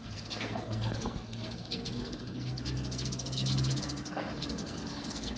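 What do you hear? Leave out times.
Small birds chirping and twittering in repeated quick bursts, over a low steady hum.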